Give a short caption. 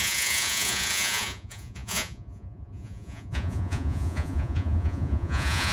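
Jigsaw with a fine metal-cutting blade cutting through 2 mm aluminium sheet.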